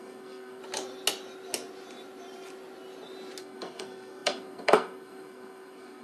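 About six sharp clicks and knocks from a Mercedes instrument-cluster circuit board being handled and set on the desk, the loudest about four and a half seconds in, over a steady hum.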